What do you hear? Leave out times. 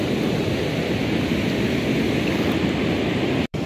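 Steady rushing of river water pouring over a low weir and through the shallows.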